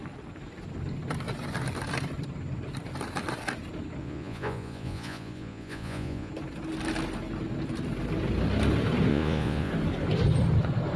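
Heavy truck engine running, with scattered knocks and rattles; the engine grows louder from about seven and a half seconds in.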